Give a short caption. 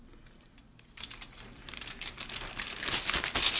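Clear plastic shaker bag of seasoned breading mix crinkling and rustling without a break as it is shaken and squeezed by hand to coat pork chops.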